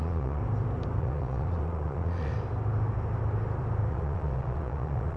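Steady low rumble of wind buffeting the camera's microphone.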